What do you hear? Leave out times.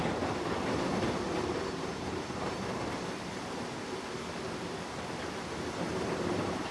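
Sawmill machinery running.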